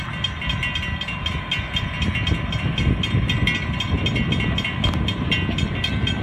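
Railroad grade-crossing bell ringing rapidly, about four strikes a second, as the gates lift after the train has cleared; it stops near the end. Underneath runs the low rumble of the departing freight train.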